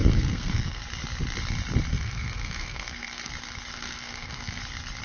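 Harbor Freight (Chicago Electric) Flux 125 flux-core wire welder running a bead, the arc crackling steadily with louder pops near the start and about two seconds in. The wire is held at a long stick-out, and the bead is not going down as well as with a short stick-out.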